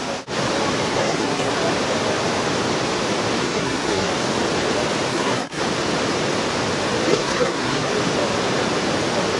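Waterfall and rocky cascades rushing steadily, with two very brief dropouts, one just after the start and one a little before the middle.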